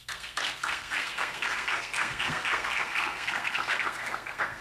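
Audience applauding: a few seconds of clapping that starts just after the talk's closing words and dies away near the end.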